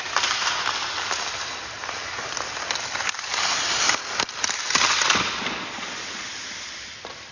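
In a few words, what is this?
ice skates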